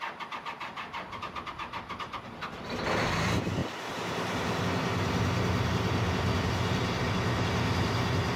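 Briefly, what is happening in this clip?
John Deere 9870STS combine's diesel engine being started.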